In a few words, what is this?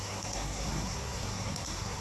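clicks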